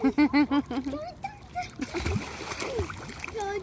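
A child in a swimming pool, first making a quick run of four short vocal sounds, then pool water splashing around him as he moves his arms through it for about a second, with more of his voice near the end.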